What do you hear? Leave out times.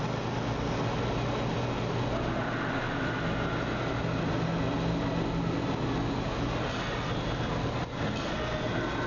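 Mirage–Treasure Island tram running along its guideway, heard from inside the car: a steady rumble and hum.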